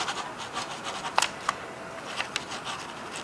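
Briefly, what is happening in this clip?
Pen scratching across paper in a run of short quick strokes as a signature is written.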